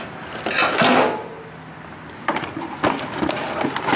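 Automotive test gear (timing lights, dwell meter) being handled and packed into a box: a scraping rustle about half a second in, then several light knocks and clunks.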